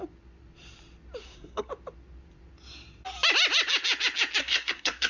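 A man laughing: a few faint chuckles, then from about halfway through loud, rapid laughter.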